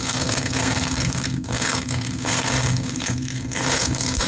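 Plastic packaging of diamond painting kits crinkling and rustling as the kits are handled, in a string of irregular rustles, the loudest about four seconds in.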